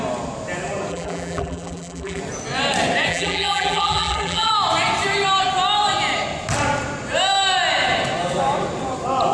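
Volleyball struck in forearm passes and bouncing on a hardwood gym floor, a few sharp echoing thuds in a large hall, with indistinct voices throughout.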